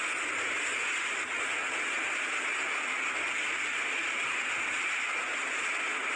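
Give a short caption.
Cyclone-force wind and heavy rain making a loud, steady rushing noise that does not let up.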